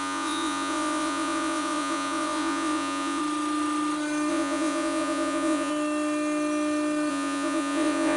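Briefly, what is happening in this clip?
Italian 9 kW spindle of a four-axis aluminium-profile CNC machining centre milling slots and holes in 5 mm aluminium extrusion: a steady whine with the hiss of cutting.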